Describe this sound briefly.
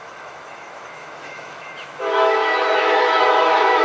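EMD GP9RM diesel locomotive's multi-note air horn sounding the grade-crossing signal as the train approaches: two long blasts, a short one and a long one.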